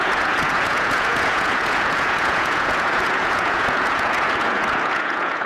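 Audience applauding, a dense steady clapping that dies away near the end.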